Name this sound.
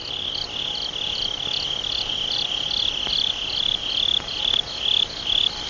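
cricket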